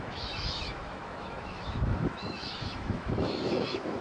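Wind buffeting the microphone in gusts, with a few short, high chirps over it.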